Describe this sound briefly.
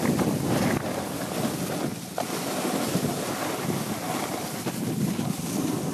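Wind rushing over the microphone during a fast run down a ski slope, mixed with the hiss and scrape of edges sliding on packed snow.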